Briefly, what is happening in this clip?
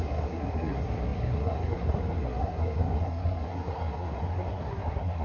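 E5-series Shinkansen bullet train running past the platform at close range, a loud, steady rushing rumble.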